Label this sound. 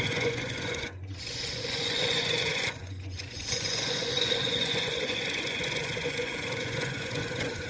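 wood lathe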